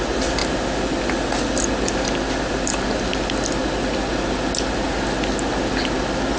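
Soft squishing and faint sticky clicks of melted chocolate being pressed and smoothed by hand, over a steady low hum.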